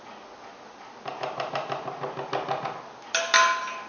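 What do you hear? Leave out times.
Silicone spatula scraping and tapping out a nonstick pan, emptying fried garlic and seasoning into a glass mug of butter.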